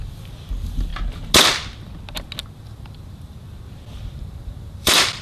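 Two shots from an Elite Force 1911 CO2 gas blowback airsoft pistol, about three and a half seconds apart, each a single sharp crack. A few faint clicks come between them.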